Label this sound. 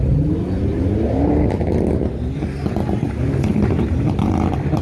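car engine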